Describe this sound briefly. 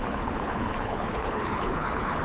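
City street traffic: a steady hum of passing cars and buses.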